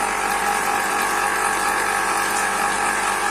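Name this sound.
citrus juicer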